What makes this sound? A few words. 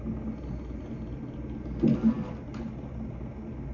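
woman breathing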